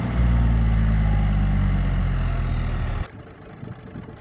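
John Deere 5310 tractor's three-cylinder diesel engine running under load as the tractor pulls a load of rice sacks through deep mud, a loud steady low drone. The sound drops off abruptly about three seconds in, leaving a much quieter background.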